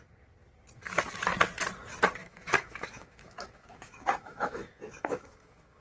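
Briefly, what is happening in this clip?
A Pringles can being opened by hand: the plastic lid and foil seal pulled and peeled off in several short spells of crinkling, tearing and clicking.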